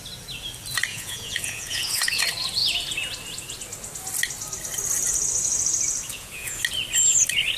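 Rainwater dripping in sharp, separate drops, about six of them, over birds chirping. A high, even trill runs for about a second and a half in the middle.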